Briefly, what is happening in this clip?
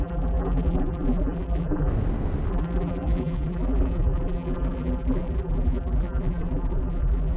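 Yamaha R15 V3 motorcycle engine pulling under way, its pitch rising slowly.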